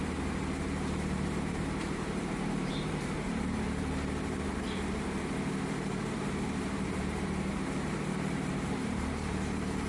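Steady low machine hum with an even hiss underneath, unchanging throughout.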